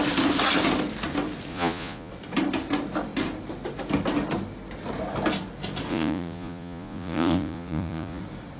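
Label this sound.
plastic wrap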